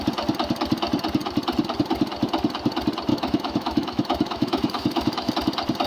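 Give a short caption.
Small stationary engine driving a borewell drilling rig, running steadily with a fast, even beat.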